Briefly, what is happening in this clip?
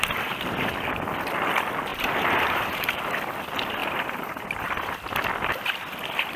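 Strong wind buffeting the camera microphone over choppy water slapping and splashing against a kayak's hull, a rough ride into a headwind against an outgoing tide. The noise is steady throughout.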